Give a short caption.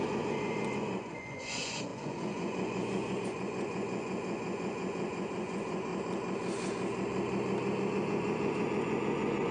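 An RC MAN truck's simulated diesel engine running steadily under load, with a reversing beeper sounding at an even pace.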